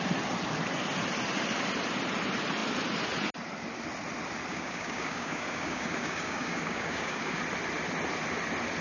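Rushing water of a rocky stream running over small cascades, a steady hiss. After a brief drop-out about three seconds in, the sound turns to a tall waterfall pouring into a pool, a steady rush with less hiss.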